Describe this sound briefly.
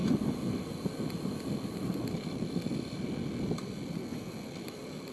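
A bicycle's tyres rolling over paving and the bridge deck, giving a steady rumble with light rattling and clicks.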